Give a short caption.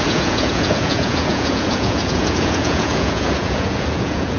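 Freight train of enclosed autorack cars rolling past: a steady rumble of steel wheels on rail, with a few short clanks of the cars.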